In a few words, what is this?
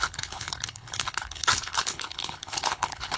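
foil wrapper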